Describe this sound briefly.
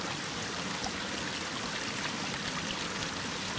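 Waterfall of a mountain stream pouring down a rock face: a steady, even rush of falling water.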